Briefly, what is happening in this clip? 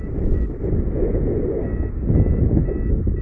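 Wind rumbling on the microphone in flight under a paraglider.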